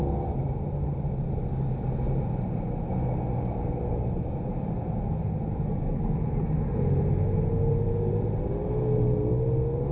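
Small pit bike being ridden hard, its motor running with the pitch rising and falling as the rider works the throttle through the corners. It sounds dull, with little above the low and middle range.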